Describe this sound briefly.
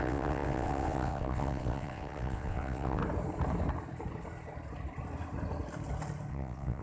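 Motorcycle engine running on the move with wind rushing over the microphone.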